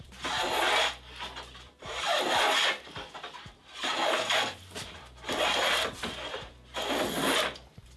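Hand plane cutting a moulding profile along a wooden strip on a sticking board: five loud hissing strokes, each about a second long, with short pauses between them as the plane is drawn back.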